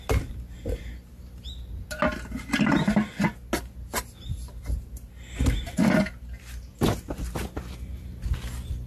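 Earthenware lid knocking and scraping as it is set onto the rim of a clay onggi jar barbecue, a handful of separate clunks and short clatters.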